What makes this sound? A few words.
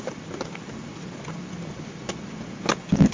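motorcycle fairing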